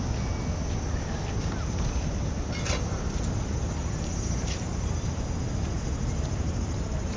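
Cicadas buzzing steadily in the trees, a high continuous drone with a pulsing texture, over low rumble from wind and the handheld camera, with a faint click about two and a half seconds in.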